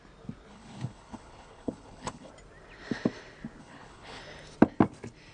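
Firewood logs knocking together as they are pulled from a stacked woodpile and set aside: a string of irregular hollow wooden clunks with some rustling between them, the loudest two close together near the end.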